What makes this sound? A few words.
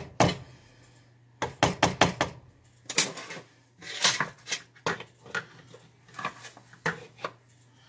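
spoon in pot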